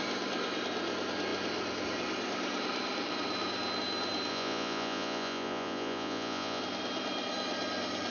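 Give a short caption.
Bandsaw running and cutting through a curved board of solid wood, hand-fed steadily: a steady whir with a faint high whine that comes and goes.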